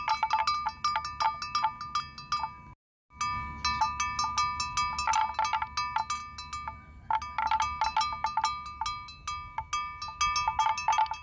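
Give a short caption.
Metal neck bells on water buffaloes clanking in irregular clusters of strikes, ringing on between strikes.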